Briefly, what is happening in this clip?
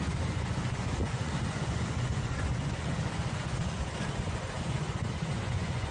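Highway traffic noise heard while riding among motorcycles: a steady low rumble of engines and wind on the microphone, with short horn toots now and then.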